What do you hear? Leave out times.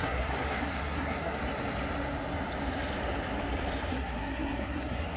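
Steady outdoor background noise: a low rumble under an even hiss.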